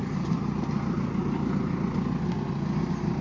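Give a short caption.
An engine running steadily, a low even drone with no change in speed.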